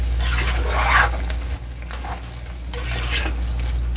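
A silicone spatula stirring bowtie pasta and chicken through a thick, creamy alfredo sauce in a skillet: soft, wet, irregular stirring noises, most distinct about a second in and again near the end, over a steady low hum.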